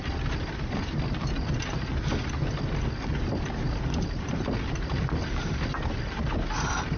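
Soft handling sounds: small scattered clicks and taps with a brief rustle about six and a half seconds in, over a low steady rumble.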